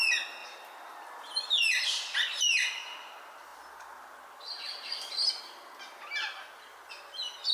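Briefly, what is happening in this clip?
A feeding flock of Baudin's black cockatoos calling.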